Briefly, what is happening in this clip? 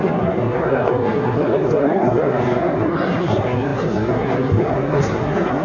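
Jet engines of the Frecce Tricolori's Aermacchi MB-339 display jets flying overhead, a loud continuous rumble that holds steady throughout, with voices in the background.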